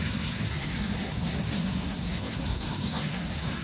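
Steady outdoor background noise: a low, even hum under a constant hiss, with no distinct events.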